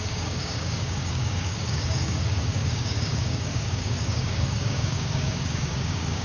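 Outdoor ambience: a steady high-pitched insect drone with faint, scattered chirps above it, over a constant low rumble.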